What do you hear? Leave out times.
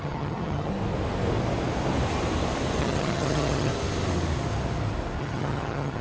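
Exhaust of a Subaru Legacy Touring Wagon 2.0R's EJ20 flat-four (boxer) engine, heard at the twin tailpipes.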